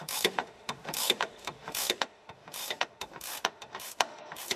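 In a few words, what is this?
ratchet spanner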